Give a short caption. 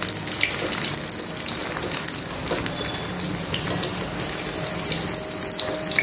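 Batter-coated potato fries sizzling and bubbling in hot oil in a kadhai, deep-frying on high flame. A wire mesh skimmer stirs them.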